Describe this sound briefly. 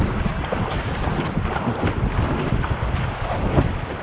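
Kayak paddle blades splashing into fast river water with each alternating stroke, over steady rushing water along the hull. Wind rumbles on the microphone throughout.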